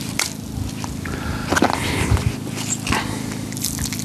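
Plastic canister-filter media basket being handled: one sharp click about half a second in, then fainter clicks and soft wet squishing from the sodden filter sponges and floss.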